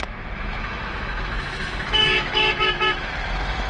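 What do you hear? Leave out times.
City traffic heard from inside a moving taxi: a steady low engine and road rumble, with short horn toots from surrounding vehicles.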